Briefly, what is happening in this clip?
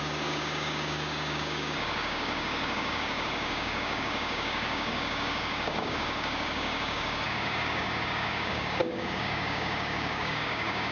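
Wood-Mizer LT40 hydraulic sawmill's diesel engine running steadily, with three brief knocks.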